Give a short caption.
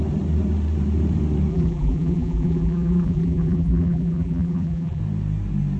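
Mazda MX-5 Miata ND2's four-cylinder engine running loud through a muffler-delete exhaust on a crackle-and-pop tune, driving slowly through a concrete parking garage.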